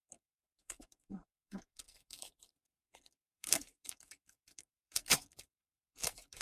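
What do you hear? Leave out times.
Bouquet wrapping paper rustling and crinkling in irregular bursts as it is handled.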